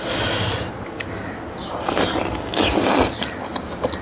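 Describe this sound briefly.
Eating noises from biting into a gravy-coated chicken leg piece.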